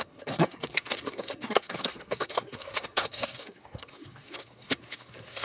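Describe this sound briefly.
Household handling noises in a kitchen: a run of separate clatters and knocks as things are moved about.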